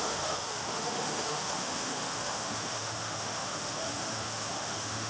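Water spraying and rushing from a float valve's inlet into a cistern tank, a steady loud hiss, with a low steady hum underneath.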